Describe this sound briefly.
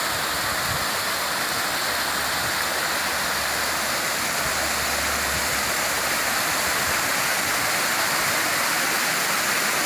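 Small waterfall spilling in many thin streams over a rock bank into a shallow stream: a steady rush and splash of falling water that grows gradually louder.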